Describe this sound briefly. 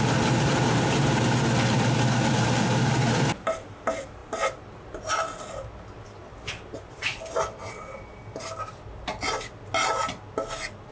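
A metal spoon stirring and clinking in a glass jug of sauce.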